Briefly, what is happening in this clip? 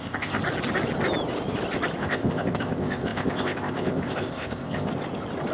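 A large flock of mallards quacking and chattering together in a continuous din.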